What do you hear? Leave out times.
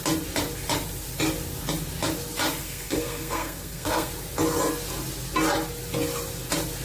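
Metal spatula scraping and knocking against a metal kadai as thick, nearly dry carrot halwa is stirred and turned.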